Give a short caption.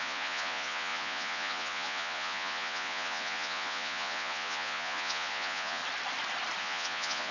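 Light rain falling steadily: an even hiss with scattered small drop ticks.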